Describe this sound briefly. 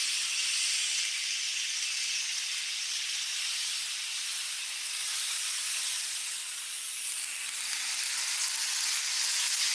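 N-scale model train running on TOMIX plastic track.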